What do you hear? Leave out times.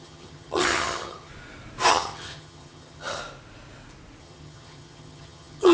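A woman breathing hard from exertion while doing dive-bomber push-ups.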